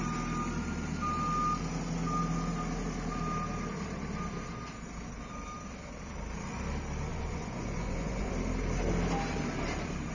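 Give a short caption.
JCB 3CX backhoe loader's diesel engine running.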